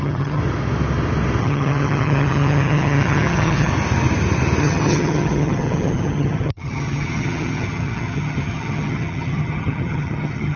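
Heavy truck driving past close by, its engine drone and road noise building to their loudest as it goes by. The sound cuts off abruptly about two-thirds of the way through and is followed by the steady low drone of another truck engine.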